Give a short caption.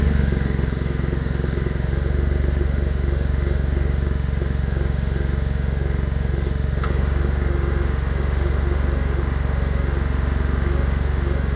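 Honda S660's 658 cc turbocharged three-cylinder engine running through a TRUST GReddy Comfort Sports GT-S rear exhaust. It idles steadily for the first part.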